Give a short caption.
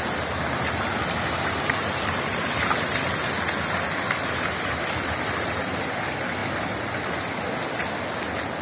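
Steady rushing and splashing of muddy floodwater running across a street.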